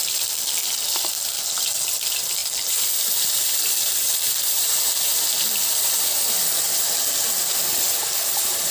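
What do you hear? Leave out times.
Spice paste sizzling in hot oil in an iron kadai.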